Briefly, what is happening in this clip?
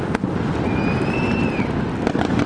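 Fireworks display: dense, rapid crackling and popping of bursting shells over a steady low rush of noise.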